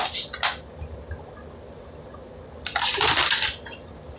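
Sheets of drawing paper rustling and crinkling as they are handled, in short bursts: one at the start, another about three seconds in, and a brief one near the end.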